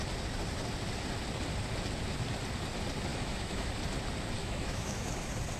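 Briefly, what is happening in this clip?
Steady rain falling hard during a thunderstorm.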